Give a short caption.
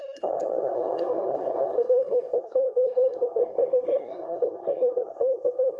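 Elecraft K1 QRP transceiver's speaker playing a received Morse code (CW) signal: a single tone near 500 Hz keyed in dots and dashes over steady receiver hiss.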